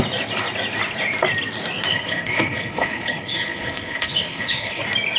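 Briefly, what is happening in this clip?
A chef's knife chopping ham on a wooden end-grain cutting board: uneven runs of sharp taps as the blade strikes the board.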